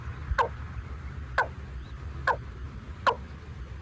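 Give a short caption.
Watercock calling.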